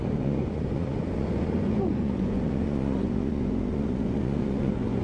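BMW R1250 GSA's boxer-twin engine running at a steady road speed, with wind and road noise.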